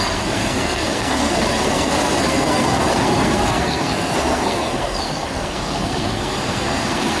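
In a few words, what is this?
ocean waves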